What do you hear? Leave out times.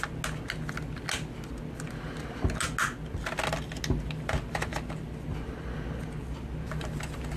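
Plastic parts of a Playmates Legendary Black Lion action figure clicking and knocking as its limbs and panels are moved by hand: scattered irregular clicks.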